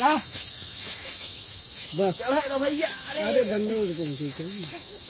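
Steady, high-pitched buzzing chorus of insects, with fainter voices in the background.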